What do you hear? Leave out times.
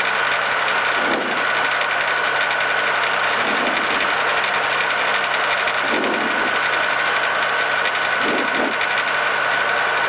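Diamond DA40's single piston engine and propeller droning steadily inside the cockpit on final approach, with a steady high whine running through it.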